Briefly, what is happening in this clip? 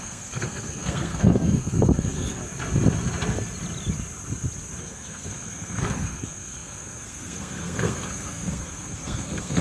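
Wind buffeting the microphone.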